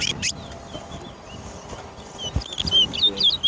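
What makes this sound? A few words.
songbird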